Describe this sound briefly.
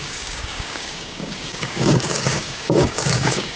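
Wooden pestle pounding walnuts in a small wooden mortar, with a knife clicking against a small glass dish as garlic cloves are cut.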